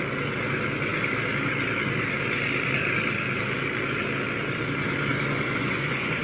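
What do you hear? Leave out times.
Motor grader's diesel engine running steadily as the machine travels.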